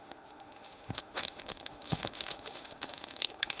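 Printed plastic wrapper being torn and peeled off a plastic surprise egg, a dense run of crinkling and crackling that starts about one and a half seconds in.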